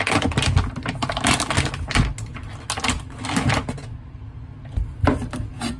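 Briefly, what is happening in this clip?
A wide-bladed kitchen knife slicing kielbasa sausage and a block of luncheon meat on a wooden cutting board.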